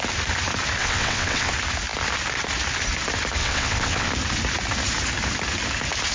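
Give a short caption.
Rain falling on a camouflage hunting ground blind: many small, irregular drop ticks over a steady hiss, with a low rumble beneath.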